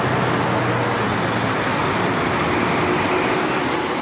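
Steady road traffic noise from passing cars, with a low engine hum under it.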